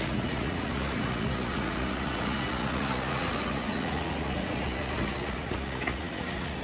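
Steady low rumble and hiss of a grocery store's background noise: refrigerated display cases and ventilation running. There are a couple of light knocks after about five seconds.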